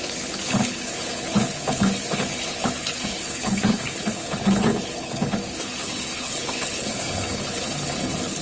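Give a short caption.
Bhatura deep-frying in hot oil in a kadhai: a steady sizzle and bubbling.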